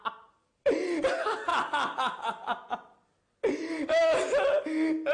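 A man's loud, acted maniacal laughter in rapid pulsing bursts, cut off twice by a brief dead silence. Near the end it becomes a longer, drawn-out cry of laughter held on one pitch.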